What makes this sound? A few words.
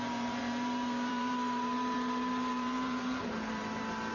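race car engine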